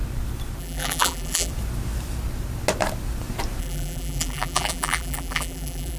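Sharp plastic clicks and taps of makeup containers being handled: a louder click a little under one and a half seconds in, a pair around two and a half seconds in, then a run of small clicks as the cap is twisted off a small pot of loose glitter.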